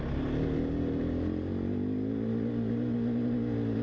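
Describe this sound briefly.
KTM 350 XCF-W dirt bike's single-cylinder four-stroke engine running through a full Akrapovic exhaust while being ridden.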